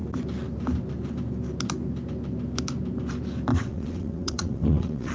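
Scattered computer keyboard and mouse clicks, a few single taps and quick double clicks spaced a second or so apart, over a faint steady hum.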